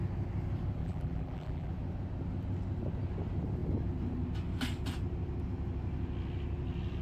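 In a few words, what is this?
engine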